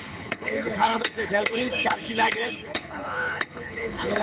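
Butcher's knife chopping beef on a wooden log chopping block: a quick series of about ten sharp, irregular chops.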